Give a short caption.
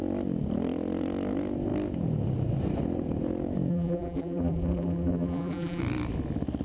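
Kawasaki KX motocross bike's engine revving up and dropping back again and again as it is ridden hard around a dirt track, heard from the rider's helmet.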